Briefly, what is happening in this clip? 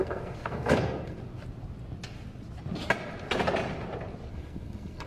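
Metal folding chairs knocking and scraping as several people scramble around them, with several sharp knocks scattered through.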